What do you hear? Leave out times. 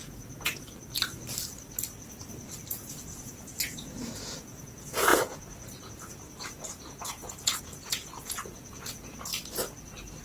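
Close-miked eating sounds: a person chewing a mouthful of rice and fish curry, with soft scattered wet clicks and smacks of the mouth and of fingers mixing the rice. A faint steady high whine runs underneath.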